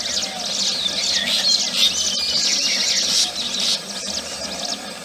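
A dense chorus of small birds, baya weavers among them, chirping and twittering with many quick high notes overlapping. The sound drops out completely for a split second near the end.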